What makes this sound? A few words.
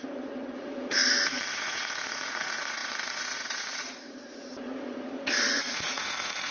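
MIG welder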